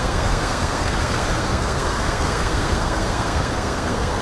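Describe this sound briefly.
Steady rush of airflow over the onboard camera's microphone as the FX-61 Phantom flying wing glides with its electric motor off; no motor tone is heard.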